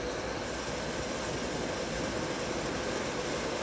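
WMW-Heckert universal milling machine's table feed drive running, the table traversing lengthwise at feed rate: a steady mechanical hum with a faint steady whine.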